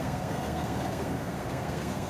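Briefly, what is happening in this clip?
Deutz-Fahr Agrolux 80 tractor's diesel engine running steadily under load, driving a Shaktiman Tusker rotavator that churns through banana stalks and soil.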